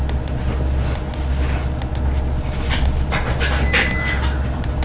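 Computer mouse clicking repeatedly, sharp clicks about once a second and often in quick pairs, over a low steady electrical hum.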